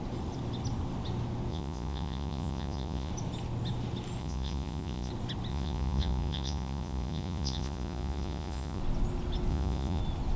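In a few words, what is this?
rumble and birds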